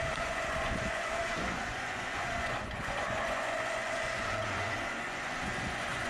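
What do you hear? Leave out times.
Winch motor whining steadily as it pulls a car up the ramps onto a tilt trailer, its pitch wandering slightly with the load.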